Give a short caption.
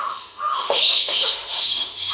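A wooden spatula scraping and tapping in a nonstick frying pan as a stack of layered pancakes is turned over.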